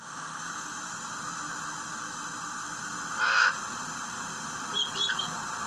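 Eclectus parrot giving one short, harsh squawk about halfway through, then a few brief high chirps near the end, over a steady hiss of recording noise.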